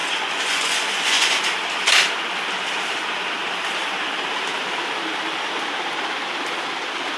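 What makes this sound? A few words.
plastic bag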